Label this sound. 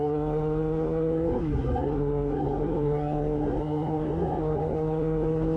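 motorcycle engine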